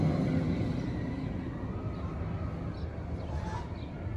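Low, steady rumble of a vehicle engine running close by, loudest in the first second and easing off after.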